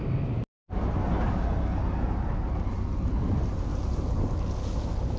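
A tractor engine running steadily, heard from the loader tractor's seat. It breaks off in a short silent cut, then gives way to wind rushing on the microphone over a low rumble of farm machinery.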